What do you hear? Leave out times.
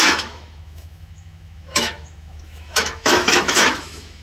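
25 lb barbell weight plates clanking as they are set down on the steel weight tray of a tow-behind lawn aerator and on each other.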